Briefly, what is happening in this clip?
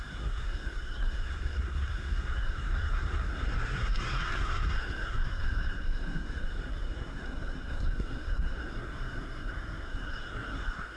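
Steady road and wind noise of a car driving through city traffic.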